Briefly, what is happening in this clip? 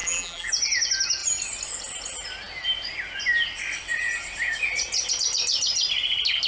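Birds singing and chirping throughout.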